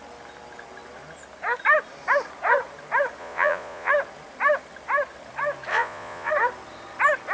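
Hunting dog barking in a quick run of short barks, about two or three a second, starting about a second in.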